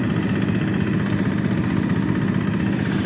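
An engine running steadily, an even drone with no change in speed.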